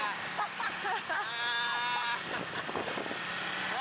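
Motor scooters riding along a street: a steady engine hum under rushing wind and road noise. A voice calls out in two stretches in the first half.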